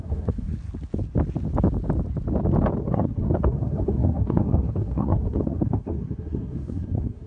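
Strong wind buffeting the microphone: a loud, gusty low rumble that eases off near the end.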